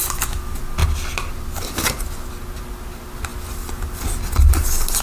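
Soft scraping and light rustling of a baseball card being slid into a plastic card sleeve, with faint clicks and a dull thump about four seconds in.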